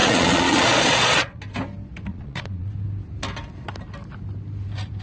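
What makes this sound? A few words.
cordless ratchet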